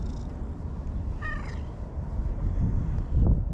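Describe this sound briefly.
An orange-and-white cat meowing several times, short calls that rise and fall in pitch, while being petted.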